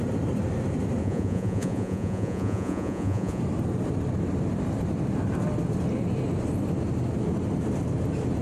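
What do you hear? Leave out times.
Steady cabin noise of an airliner in flight, the even sound of its engines and the airflow, strongest in the low end and heard inside the cabin.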